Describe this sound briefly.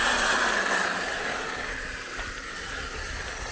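Radio-controlled Tiger I model tank running.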